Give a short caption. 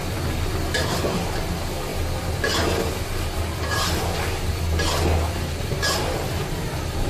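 Wooden spoon stirring and scraping polao rice in a hot nonstick pan, with a light sizzle.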